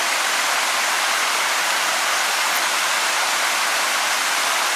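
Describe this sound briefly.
Steady, even rush of flowing stream water.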